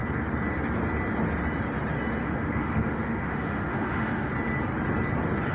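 Steady low rumble of the ro-ro ferry Botnia Seaways' engines as she turns in the harbour, with a faint steady whine above it. A single short knock about two and a half seconds in.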